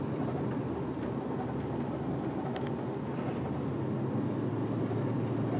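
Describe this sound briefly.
Road noise inside a moving car's cabin at highway speed.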